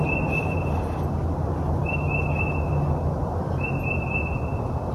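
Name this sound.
animal call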